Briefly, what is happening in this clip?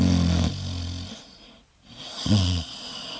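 A person snoring: one long snore.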